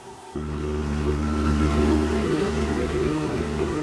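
Small tiller outboard motor running steadily as the open boat moves at speed, with the rush of water and wind; it starts about half a second in.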